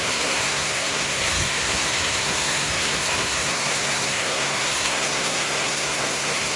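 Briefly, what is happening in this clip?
Heavy downpour: a dense, steady hiss of rain.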